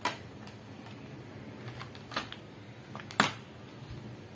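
Small glass nail polish bottles and brushes clicking as they are handled and set down on a glass tabletop: three sharp taps, the loudest about three and a half seconds in.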